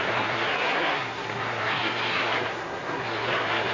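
Sea water rushing and washing against the boats, swelling and easing in three surges, over a steady low hum on the old film soundtrack.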